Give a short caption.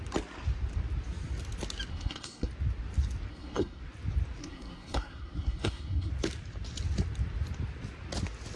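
Small axe chopping and splitting firewood on a chopping block.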